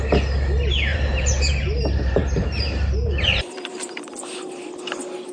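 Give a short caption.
Birds chirping over a low steady hum.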